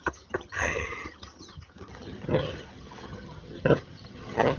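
Farm animal calling: a noisy burst about a second in, then a few short, rough calls spaced about a second apart in the second half.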